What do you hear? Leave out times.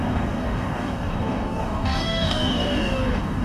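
A cat meowing.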